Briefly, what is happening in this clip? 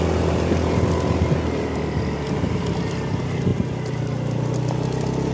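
A vehicle's engine running steadily while driving, with wind and road noise.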